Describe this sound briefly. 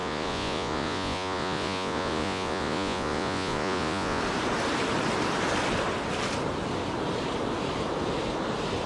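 Ocean surf washing onto a sandy beach, with wind buffeting the microphone.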